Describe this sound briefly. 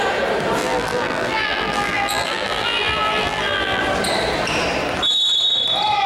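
Crowd and players talking and calling out, echoing in a large gym, with a basketball bouncing on the hardwood floor.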